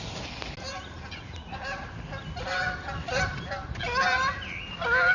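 Geese honking, a run of short repeated calls that start about half a second in and get louder toward the end.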